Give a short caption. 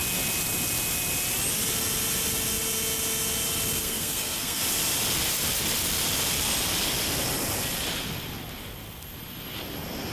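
Steady rushing noise of airflow and propeller on board a Mini Skywalker FPV model plane in flight, driven by its electric motor.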